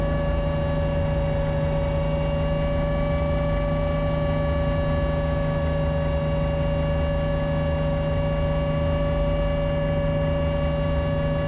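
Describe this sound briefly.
Steady cabin noise of a Hummingbird helicopter in cruise flight, heard from inside the cabin: a constant engine and rotor drone with a steady whine on top.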